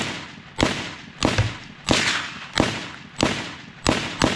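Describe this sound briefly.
AR-15 rifle firing 5.56 green-tip rounds in rapid semi-automatic fire.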